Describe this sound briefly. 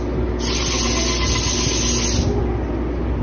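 Small DC motor driving a homemade PVC gearbox, running under load as it winds in a string and lifts a pair of pliers, with a high hiss.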